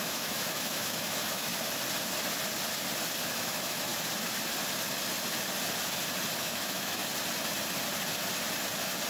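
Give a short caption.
Small waterfall on a stream splashing onto rocks and a shallow pool: a steady, unbroken rush of falling water.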